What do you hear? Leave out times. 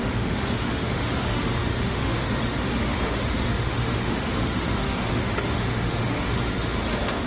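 Steady ventilation-fan noise filling a commercial kitchen.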